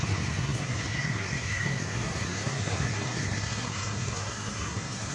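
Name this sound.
ambient noise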